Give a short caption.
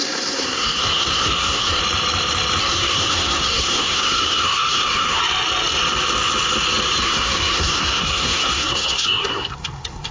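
Bench-top cut-off saw cutting through a heavy square steel nut: a loud, shrill grinding whine.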